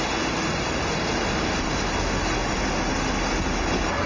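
Steady car engine and road noise with a low rumble.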